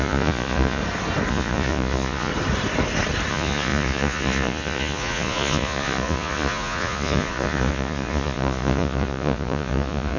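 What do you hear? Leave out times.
Loud, steady drone of a coach bus's diesel engine and exhaust driving just ahead, mixed with rushing road and wind noise from the vehicle following close behind. The bus's exhaust is very loud.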